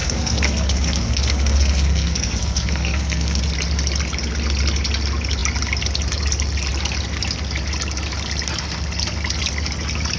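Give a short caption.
Water trickling and splashing steadily into a small garden fish pond.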